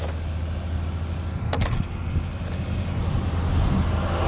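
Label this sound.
truck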